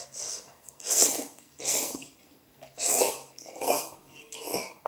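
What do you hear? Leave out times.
A person slurping instant cup noodles and chewing.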